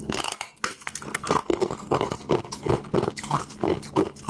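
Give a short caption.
Close-miked biting and chewing of a block of hollow ice.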